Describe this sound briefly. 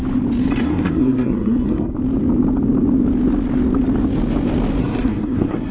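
Steady wind and road noise from riding a bicycle, with wind buffeting the microphone.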